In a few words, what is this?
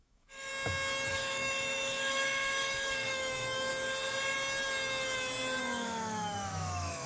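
jointer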